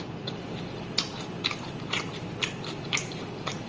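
A person chewing a mouthful of sauce-topped rice: soft, wet mouth clicks about twice a second, faint.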